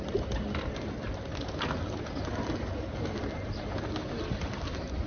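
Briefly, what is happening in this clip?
A flock of domestic pigeons cooing, with a few sharp wing claps as birds take off from and land on a perch.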